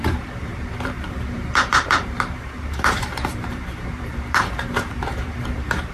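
Light clicks and taps of hands handling small toy pieces: a quick run of three or four about two seconds in, then single clicks about a second and a half apart, over faint room hum.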